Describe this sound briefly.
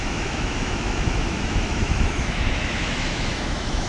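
Waterfall and rapids rushing: a steady, full roar of falling and churning water.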